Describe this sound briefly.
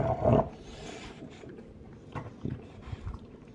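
Olde English Bulldog gnawing on a chew bone: scattered clicks of teeth on the bone.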